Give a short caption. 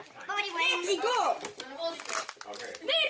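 Children chattering and exclaiming in high voices, with short crinkles and clicks from Kinder Joy egg wrappers and plastic capsules being opened.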